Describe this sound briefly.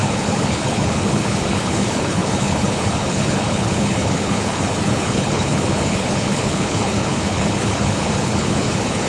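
Steady cabin noise inside an Airbus airliner in flight on descent: the jet engines and the rushing airflow make an even hiss with a low hum underneath.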